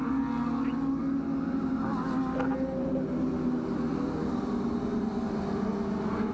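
Several Kawasaki ZX25R 249 cc inline-four motorcycle engines running together on a group ride. One loud, steady engine note dominates, while other bikes' notes slide gently up and down in pitch around it.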